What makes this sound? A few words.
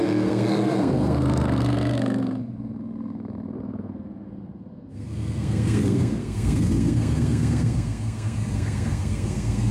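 truck engine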